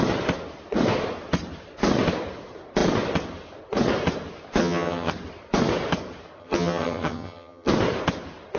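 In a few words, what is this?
firework cake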